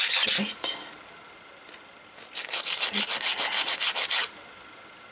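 An EDGE hand nail file rasping across the tips of long nails in quick back-and-forth strokes, about six a second. One burst of strokes stops a little under half a second in, and a second burst runs from about two and a half to four seconds in.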